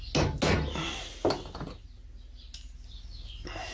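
Hammer knocks on a Mercedes auxiliary heater water pump, knocking loose the pressed-in metal that holds its bearing. There are two sharp knocks close together, then a lighter one about a second later and a few faint taps, each with a brief ring.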